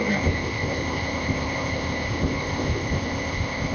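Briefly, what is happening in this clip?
Stand mixer's motor running steadily at speed with a steady high whine, its beater kneading soft brioche dough in a steel bowl.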